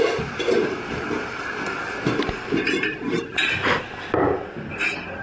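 Dishes and cutlery clinking and knocking in an irregular string of small sharp clicks, with one louder knock a little past the middle.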